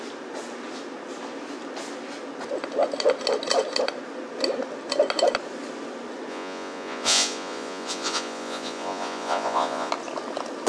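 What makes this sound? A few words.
cake pan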